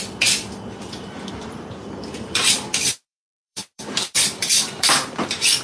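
Steel kitchen knife drawn again and again through a small handheld knife sharpener: short scraping strokes, about two or three a second, with a pause early on. The sound drops out completely for under a second just past the middle.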